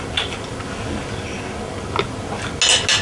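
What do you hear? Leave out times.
Fork clinking and scraping against a plate while eating: a few scattered clicks.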